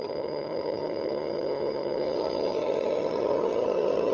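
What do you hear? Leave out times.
Kabolite Kobelco SK350 RC hydraulic excavator working its boom, arm and bucket: a busy, fluctuating mechanical whirr from the electric hydraulic pump and valves.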